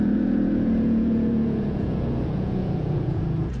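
A 225 hp outboard motor running in gear and churning the water behind the boat, its pitch dropping a little about two seconds in.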